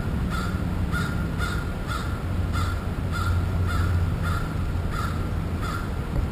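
An animal giving a steady series of short, harsh calls, about two a second and a dozen in all, stopping shortly before the end.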